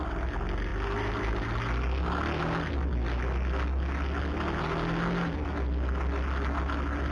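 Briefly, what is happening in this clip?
Motorcycle engine pulling away and accelerating along the road, its pitch rising and falling as it goes, with steady wind noise rushing over the bike-mounted camera's microphone.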